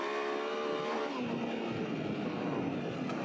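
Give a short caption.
Honda XL650V Transalp's V-twin engine pulling away and accelerating.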